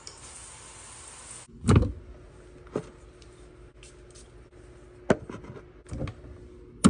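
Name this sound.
coffee maker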